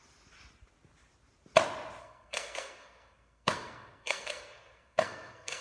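Nerf Rival Kronos spring-powered pistols firing foam balls: four sharp shots about one and a half seconds apart, the first about two seconds in. Each of the first three shots is followed by two lighter clacks.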